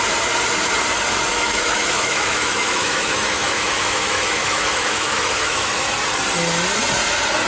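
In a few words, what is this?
hair dryer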